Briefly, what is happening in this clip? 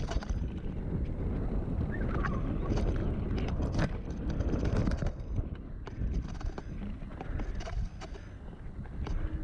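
Mountain bike rolling down a rough dirt trail: steady rumble of the tyres over the ground and wind on the microphone, with frequent knocks and rattles from the bike over bumps.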